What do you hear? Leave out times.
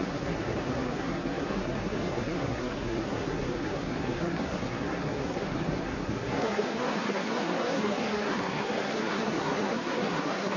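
Steady rush of the Kupa river's water flowing fast over rocks.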